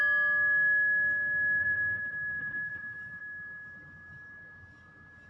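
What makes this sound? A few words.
bell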